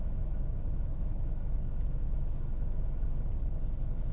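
Steady low engine rumble with a faint hum, unchanging throughout.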